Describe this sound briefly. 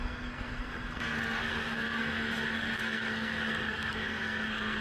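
Snowmobile engine running steadily at cruising speed, with rushing wind as the sled crosses the snow.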